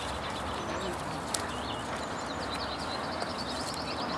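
Wild birds singing: scattered high chirps and, about three seconds in, a fast trill of rapidly repeated notes, over a steady outdoor hiss. A single sharp click about one and a half seconds in.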